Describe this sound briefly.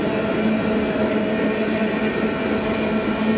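Freight train tank cars rolling past at speed, with steady wheel and rail noise and clickety-clack over the rail joints.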